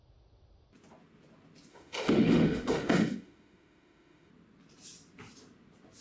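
Karate one-two punch combination done barefoot on a training mat: a quick cluster of thuds and sharp snaps as the feet land and the gi cracks with the punches. A few faint brief hisses follow near the end.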